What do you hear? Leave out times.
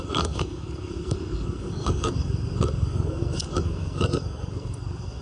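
Irregular small clicks and smacks as a baby macaque sucks milk from a small carton held to its mouth, scattered a few at a time, with a faint steady insect drone behind.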